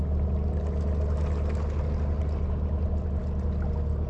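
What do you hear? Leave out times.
A steady, low engine drone with an even pitch that does not rise or fall, like a motor running at constant speed.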